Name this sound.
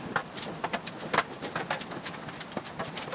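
sheet metal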